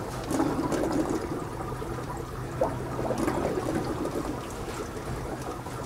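Aquarium water trickling and splashing steadily, over a low steady hum.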